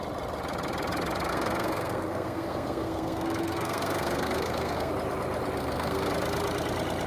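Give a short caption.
Bolinder-Munktell BM36 tractor's diesel engine running as it drives, on a test run after injection pump and injector adjustments with new injector nozzles.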